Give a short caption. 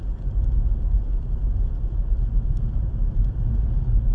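Steady road and engine noise of a car driving at about 45 mph on a rain-wet road, heard from inside the cabin.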